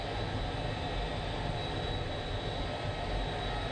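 Steady cockpit noise of the L-39 Albatros's turbofan engine as the jet rolls along the runway: an even low rumble and hiss with a faint, steady high whine.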